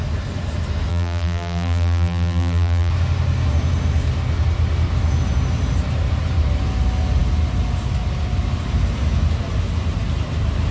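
Steady low drone of a Scania K280UB bus's five-cylinder diesel engine and road noise, heard from inside the cabin at highway speed. A faint whine sits over it through the middle and falls slightly in pitch.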